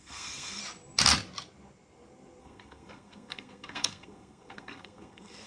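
Cordless drill-driver driving in the screws that hold a plasma TV's power supply board back in place. It runs in short spurts, with a loud burst about a second in and scattered clicks afterwards.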